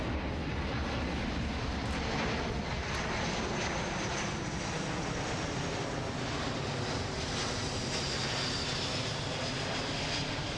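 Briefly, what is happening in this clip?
Boeing C-17 Globemaster III's four Pratt & Whitney F117 turbofan engines passing low overhead: a loud, steady jet rumble with a high turbine whine that falls in pitch as the aircraft goes by.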